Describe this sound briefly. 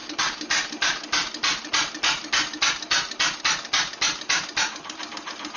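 1913 Stickney 1 3/4 HP hit-and-miss engine running.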